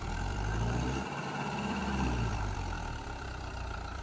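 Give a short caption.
Mahindra Yuvo 575 tractor's diesel engine pulling a loaded trailer, its revs rising and falling several times as the throttle is worked.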